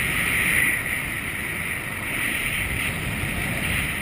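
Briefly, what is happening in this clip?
Wind rushing over the camera's microphone in free flight.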